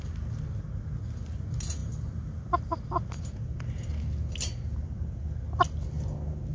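Chicken clucking: a quick run of three short clucks, a single cluck a few seconds later, then a few more near the end. A few sharp clicks and a steady low rumble sit underneath.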